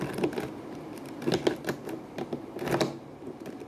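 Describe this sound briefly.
Plastic 3x3 Rubik's cube being turned by hand, its layers clicking and clacking in irregular runs of quick twists.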